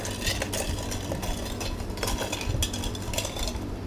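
Bar spoon stirring ice cubes in a tall highball glass, a fast run of light clinks of ice and metal on glass that stops shortly before the end.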